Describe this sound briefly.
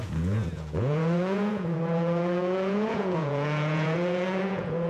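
Rally car engines revving hard past on a gravel stage, the engine note climbing and dropping again and again as the drivers shift and lift through corners, with gravel and dust spraying from the tyres.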